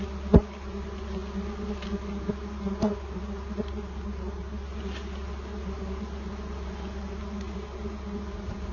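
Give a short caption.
A cluster of dwarf honeybees on their exposed comb gives a steady buzzing hum.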